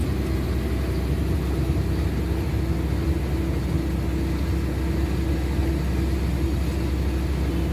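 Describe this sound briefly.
A vehicle's engine and road noise heard from inside the cabin while driving at a steady speed: a constant low drone with a steady hum, no changes in pitch.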